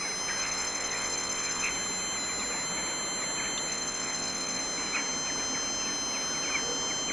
Utena, Lithuania, RF metering
I am standing in the midle of the frozen lake with Trifield TF2 EMF meter. The RF radiation exceeds all health norms...
Utenos rajono savivaldybė, Utenos apskritis, Lietuva, 25 January, 17:40